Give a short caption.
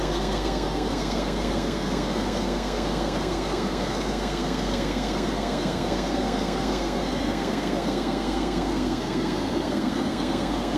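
Puffed-snack production machinery running steadily: a loud, even mechanical noise from the extruder line and its motors, with a constant high whine.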